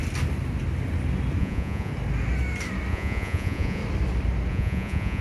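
Steady low rumble of road traffic, with one short, high, wavering meow from a tabby cat about two and a half seconds in.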